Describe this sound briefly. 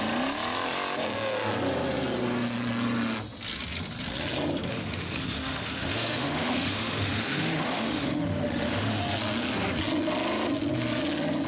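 Off-road race buggies' engines revving hard, pitch repeatedly rising and falling as they claw up a rutted dirt-and-snow mound; more than one engine is heard at once.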